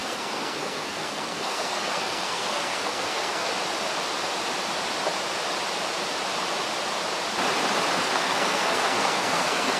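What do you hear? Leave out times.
Rushing water of a rocky jungle stream and waterfall, a steady hiss that jumps up or down in level a few times.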